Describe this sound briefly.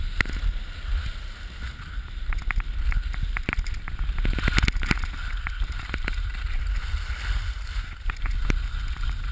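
Wind rumbling on the action camera's microphone and the scrape of edges on hard-packed snow during a fast run down a ski slope.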